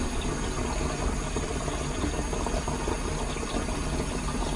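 Water running steadily into a Saniflo Sanivite drain pump's tank, a continuous trickling wash with a low rumble under it.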